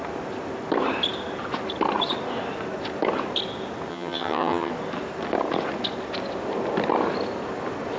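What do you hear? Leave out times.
A tennis ball struck back and forth in a long baseline rally.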